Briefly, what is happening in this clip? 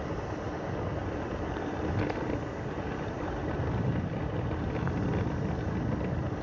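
Steady ride noise from a Segway Ninebot Max G2 electric scooter in motion: wind rushing over the microphone and the tyres rumbling over the trail, heaviest in the low end. A faint thin whine runs under it.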